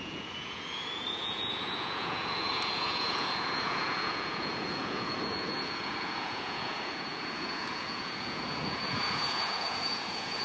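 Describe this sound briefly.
Small twin-engine business jet taking off.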